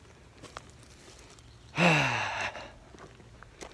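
A man's heavy, breathy sigh about two seconds in, falling in pitch over about half a second, the sound of someone worn out by the heat.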